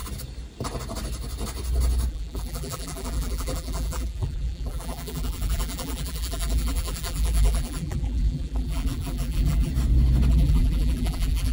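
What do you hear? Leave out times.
Pencil scratching and rubbing on paper, faint, in runs of strokes broken by short pauses.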